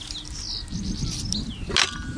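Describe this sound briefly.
Small birds chirping in short high calls over a steady low rumble of wind on the microphone.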